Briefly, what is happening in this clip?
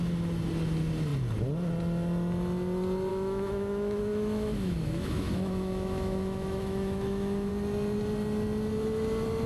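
Sport motorcycle engine running steadily under way, its pitch climbing slowly as it pulls.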